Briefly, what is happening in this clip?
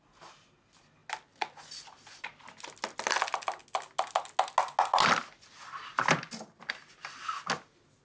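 A flexible silicone mold being flexed and peeled off a frozen gianduja disk on a perforated metal tray.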